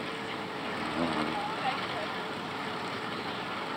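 Steady rushing noise of riding a bicycle, wind and tyres on the path, with faint voices a little over a second in.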